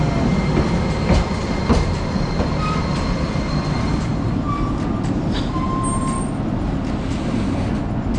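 Tram running on rails: a steady rolling noise with scattered clicks, and a few short wheel squeals about halfway through.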